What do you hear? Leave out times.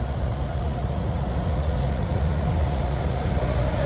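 MÁV M62 'Szergej' diesel locomotive, with its two-stroke V12 engine, rumbling as it hauls a passenger train slowly past, growing louder as it nears.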